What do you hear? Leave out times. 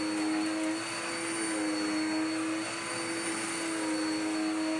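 Dirt Devil Power Max vacuum cleaner running with its hose attachment.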